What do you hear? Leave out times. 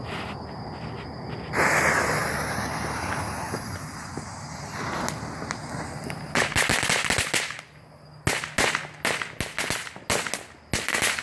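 Cracker Barrel ground firework.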